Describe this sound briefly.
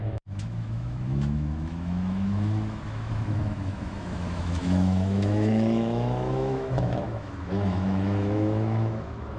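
Hyundai Veloster N's 2.0-litre turbocharged four-cylinder through its stock exhaust, accelerating and easing off again and again, its pitch rising and falling.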